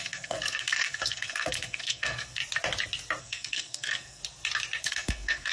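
Mustard seeds, cumin and curry leaves frying in hot oil in a steel kadai: a rapid, irregular crackle of spluttering seeds, with a steel ladle stirring through them. One heavier knock comes near the end.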